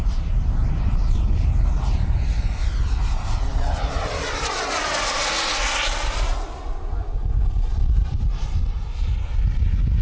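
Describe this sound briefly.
Turbine engine of a radio-controlled scale Yak-130 jet flying past.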